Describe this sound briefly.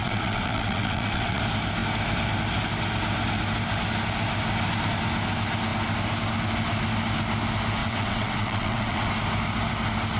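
New Holland TC54 combine harvester running steadily while harvesting, its engine and threshing machinery giving an even, unbroken drone.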